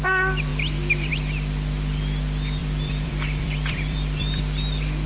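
A brass chord ends about half a second in, then faint small-bird chirps and twitters come and go over a steady low hum.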